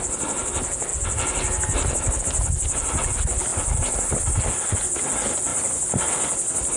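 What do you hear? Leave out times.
Crickets trilling steadily at a high pitch, with scattered footsteps and clicks from walking over the trail.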